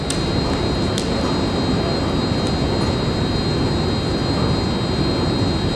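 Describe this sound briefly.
Steady noise of an underground metro station.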